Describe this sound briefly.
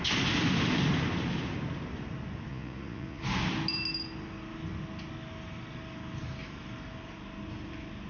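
Loud, steady mechanical noise of factory machinery running.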